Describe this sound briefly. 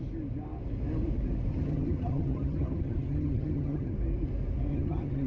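Car cabin road noise while driving on a highway.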